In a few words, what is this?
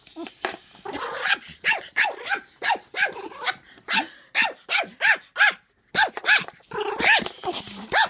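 dog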